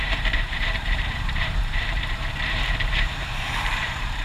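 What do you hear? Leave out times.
Motorcycle engine running steadily while riding along a road, with wind noise over the microphone.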